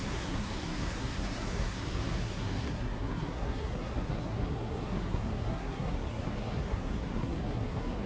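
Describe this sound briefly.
Large waterfall in full spate rushing and crashing close by, a loud, steady wash of water noise.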